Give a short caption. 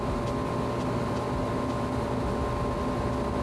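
Steady background hum with a few constant tones over a low rumble, broken by a few faint light ticks.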